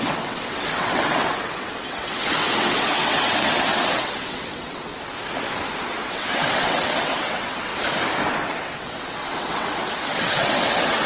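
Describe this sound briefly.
Small waves breaking and washing up a sand-and-pebble beach.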